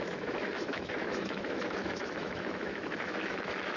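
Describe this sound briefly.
Hardtail mountain bike riding down a dry, dusty, bumpy trail: tyres crackling over dirt and loose stones, and the bike rattling over braking bumps with no rear suspension. The noise eases briefly a few times.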